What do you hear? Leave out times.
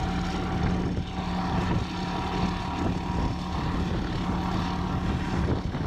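US Coast Guard MH-65 Dolphin helicopter hovering low over the water, its rotor beating fast and evenly over a steady hum.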